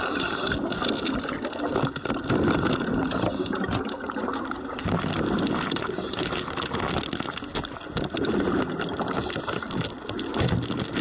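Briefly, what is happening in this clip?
Underwater sound of a diver breathing through a scuba regulator.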